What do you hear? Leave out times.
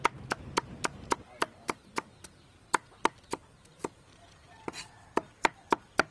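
Meat cleaver chopping carrots on a thick wooden chopping block.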